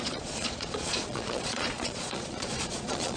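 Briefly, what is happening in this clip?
A soft cloth rubbing and wiping over a printer's plastic control panel and scanner glass, in uneven strokes with small scuffs and ticks.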